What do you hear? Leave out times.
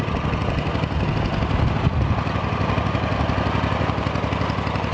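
Massey Ferguson 135 tractor's four-cylinder gasoline engine running steadily while the tractor is driven.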